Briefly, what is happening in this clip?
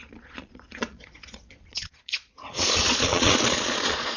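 Close-miked eating of naengmyeon cold noodles: steady wet chewing and mouth clicks.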